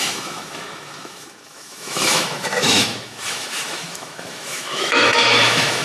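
Rustling and scraping of objects being handled, with two sharp clicks a little after four and a half seconds in.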